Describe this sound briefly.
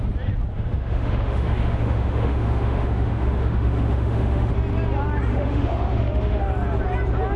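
City street traffic noise: a steady low rumble of vehicles.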